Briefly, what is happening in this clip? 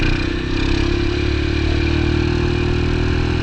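X19 super pocket bike's small engine, heard from on the bike with wind rush.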